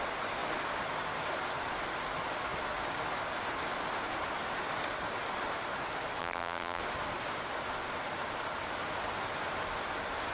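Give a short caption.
Steady rain: an even, continuous hiss of falling rain that holds the same level throughout.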